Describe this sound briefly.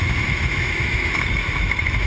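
Racing kart engine running steadily at speed, heard from the driver's seat with heavy wind rumble on the microphone.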